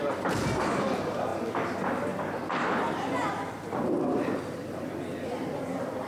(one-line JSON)
{"title": "Carrer Sant Rafael, Tàrbena, Alicante, Espagne - Tàrbena - Espagne - Ambiance du soir sur la place du village.", "date": "2022-07-22 21:00:00", "description": "Tàrbena - Province d'allocante - Espagne\nAmbiance du soir sur la place du village.\nZOOM F3 + AKG C451B", "latitude": "38.69", "longitude": "-0.10", "altitude": "561", "timezone": "Europe/Madrid"}